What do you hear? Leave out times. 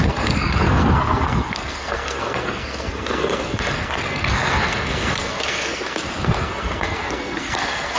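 Ice hockey skate blades scraping and carving across rink ice, with scattered sharp clicks of a stick handling and tapping pucks.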